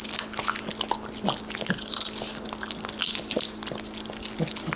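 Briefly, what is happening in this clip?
Italian greyhounds crunching and chewing popcorn, close to the microphone: irregular crisp crunches and smacks of chewing, over a steady low hum.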